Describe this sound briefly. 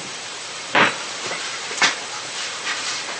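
A few sharp knocks and light clicks from a Savage 10FXP bolt-action rifle being handled as its barreled action is worked loose from the stock after the action screws are undone.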